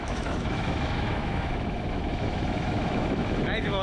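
Steady, loud rumble and rush of wind buffeting an action-camera microphone outdoors. A man's voice starts just before the end.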